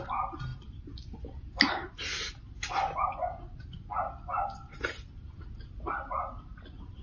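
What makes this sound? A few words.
dog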